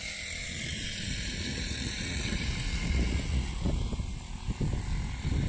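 Wind buffeting the microphone in gusts, a rough low rumble that grows stronger in the second half, over a steady high hiss of open-field background.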